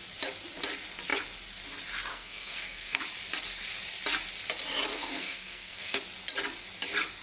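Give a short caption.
Wooden spatula stirring and scraping food around a hot frying pan, with frying sizzle and repeated short scrapes against the pan.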